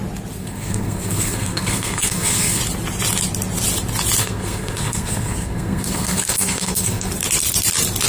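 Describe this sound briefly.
Paper and plastic takeaway bags crinkling and rustling as they are handled and opened.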